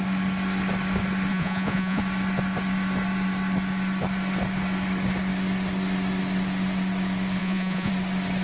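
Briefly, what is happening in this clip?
Pontoon boat motor running steadily under way, a constant unchanging drone, with wind buffeting the microphone.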